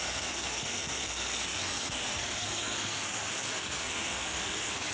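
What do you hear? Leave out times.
Steady outdoor countryside ambience: an even hiss.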